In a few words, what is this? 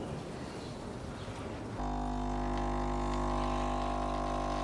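coffee machine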